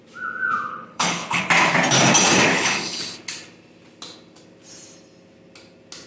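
Hand tools and metal engine parts clinking and knocking during engine disassembly, over a steady low hum. A loud rushing noise lasts about two seconds, starting about a second in.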